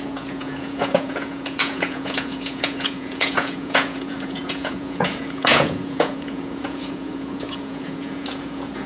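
Cooked snow crab leg shells being cracked and broken apart by hand: an irregular scatter of sharp clicks and cracks, the loudest a little past the middle. A steady low hum runs underneath.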